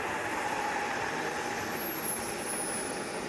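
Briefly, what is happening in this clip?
KingTech K80E model jet turbine of a Fly Eagle Jets Rafale RC jet running on the ground: a steady rush with a high whine.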